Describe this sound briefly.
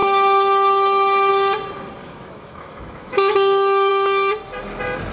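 Vehicle horns of a departing convoy.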